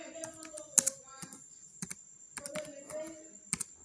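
Slow, one-handed typing on a laptop keyboard: single keystrokes clicking at uneven intervals as a search term is entered.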